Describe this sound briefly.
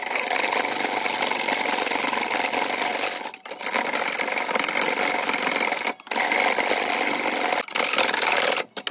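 Wire balloon whisk beating egg whites in a stainless steel bowl.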